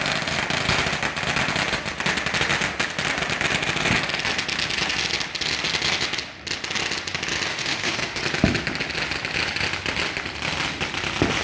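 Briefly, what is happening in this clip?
Fireworks going off.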